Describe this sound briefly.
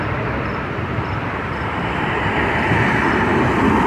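Jet aircraft approaching low overhead.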